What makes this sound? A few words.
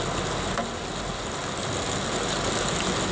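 rain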